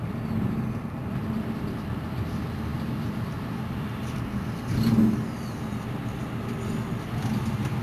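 Mercedes-Benz Citaro C2 city bus running, heard from inside: a steady low engine and drive rumble, with a brief louder surge about four and a half seconds in.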